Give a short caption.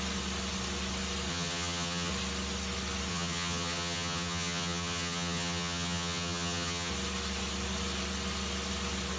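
Engine powering a circle sawmill running steadily at idle, a constant low hum with no log being cut.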